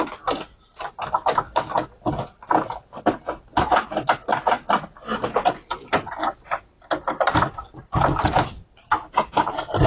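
Hands handling plastic parts, wires and flat ribbon cables inside an opened CD changer: a busy run of irregular clicks, rattles and rustling, with a heavier knock about nine and a half seconds in.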